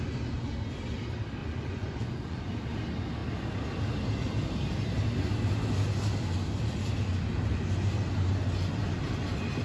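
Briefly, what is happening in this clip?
Intermodal freight cars of a Florida East Coast Railway train rolling past close by: the steady running noise of steel wheels on the rails with a light clickety-clack.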